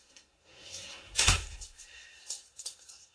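Light taps and scuffles of chihuahua puppies playing on a laminate floor, with one sharp, loud thump about one and a half seconds in.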